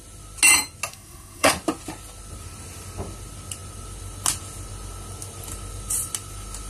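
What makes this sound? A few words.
ice cubes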